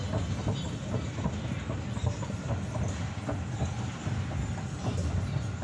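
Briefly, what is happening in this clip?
Escalator running: a steady low rumble of the moving steps and step chain, with a dense, continuous rattle of small clicks. The escalator has a broken handrail chain.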